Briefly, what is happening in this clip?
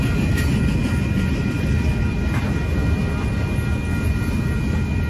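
Double-stacked container cars of a Union Pacific intermodal train rolling steadily past: a loud, even rumble of wheels on rail, with a few thin, steady high tones above it.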